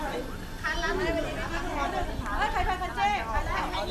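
Young women chatting in a group, several voices talking over one another.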